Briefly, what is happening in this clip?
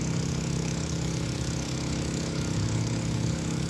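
Diesel construction machinery, a site dumper and an excavator, running steadily with a constant engine hum and a dense rattling noise over it.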